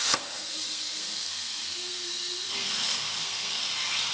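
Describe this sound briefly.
A CNC plasma cutter cutting steel plate.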